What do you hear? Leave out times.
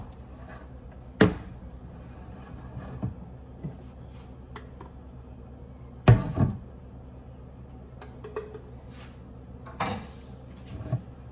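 Scattered knocks and clunks of a blender jar and kitchenware being handled and set down during washing up.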